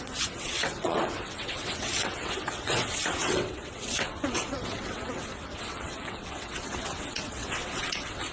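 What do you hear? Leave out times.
Knife slicing and dicing red onions on a wooden chopping board: irregular sharp taps of the blade striking the board, sometimes in quick runs.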